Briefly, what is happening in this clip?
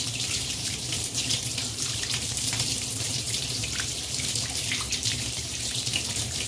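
Bathtub tap running, its stream splashing onto a small hand-held plate and into the tub.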